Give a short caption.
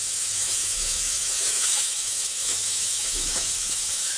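A grated mixture frying in oil in a wok, sizzling steadily while a spatula stirs and scrapes it around the pan, with two louder, longer scrapes.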